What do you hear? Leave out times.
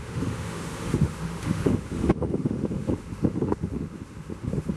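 Wind rumbling on a handheld camera's microphone while walking, with the hum of vehicle engines underneath and many small knocks from handling and steps.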